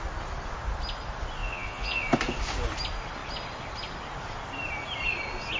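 Outdoor ambience: birds chirping in short repeated calls, over a low wind rumble on the microphone, with a single sharp knock about two seconds in.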